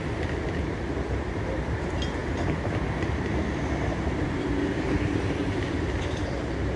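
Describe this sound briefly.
Street traffic with a tram running along its tracks and moving off, amid passing cars.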